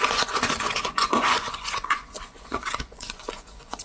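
Folded paper owner's manual being handled and unfolded, rustling and crinkling, with one sharp tap a little over a second in.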